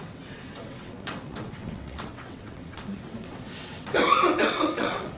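A person coughing once, loudly, about four seconds in, over faint scattered clicks in the room.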